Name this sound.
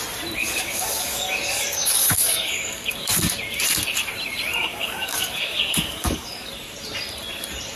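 wooden poles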